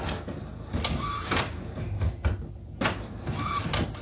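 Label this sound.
printer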